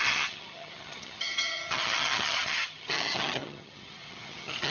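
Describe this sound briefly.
Pneumatic cable insulation cutting machine cycling: about a dozen short bursts of air hiss at irregular intervals over a steady workshop background noise.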